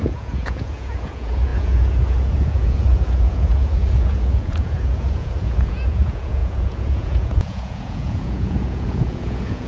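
Wind buffeting the microphone in a heavy low rumble, strongest through the middle and easing about three-quarters of the way through.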